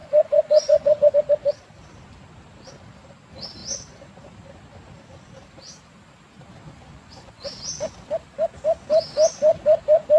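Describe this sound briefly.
Caged alimokon wild dove calling.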